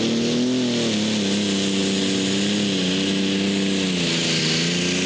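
Light limited super stock pulling tractor's diesel engine at full throttle, hauling the weight-transfer sled down the track. The pitch climbs in the first second, then holds with small wobbles, with a thin high whine above it from about a second in.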